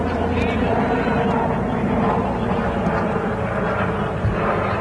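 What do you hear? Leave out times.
Indistinct voices of several people talking outdoors.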